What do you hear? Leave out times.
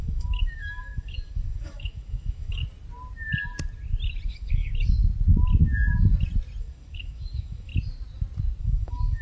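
Several songbirds chirping and calling over and over, short repeated notes and paired whistles, over a loud, uneven low rumble.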